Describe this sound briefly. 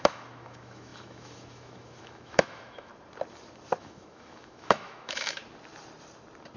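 Fiskars X10-S axe chopping into an upright log stump: about a dozen sharp blows at irregular spacing, a few with a short splintering tail as slabs of wood split away to cut a notch.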